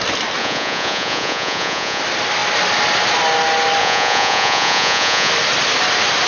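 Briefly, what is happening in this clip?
Three-rail O-gauge model trains rolling on the track layout: a steady rush of metal wheels on rail with clickety-clack over the track joints.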